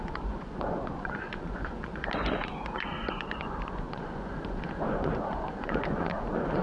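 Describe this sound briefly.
Bicycle riding along a path covered in wet fallen leaves: steady wind noise on the microphone and tyre rumble over the leaves, with frequent small clicks and knocks from bumps.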